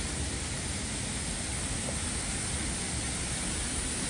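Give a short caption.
Steady rushing of a waterfall and stream, with a low, uneven rumble underneath.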